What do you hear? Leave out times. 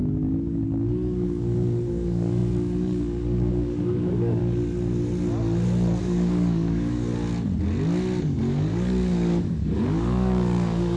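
Can-Am Renegade XMR 1000R ATV's V-twin engine held at high revs, wheels spinning through deep mud.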